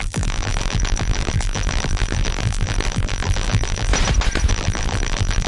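Fast early-90s techno: a rapid, even rattle of sharp hits like machine-gun fire over a steady deep bass, with a thin high tone running through it.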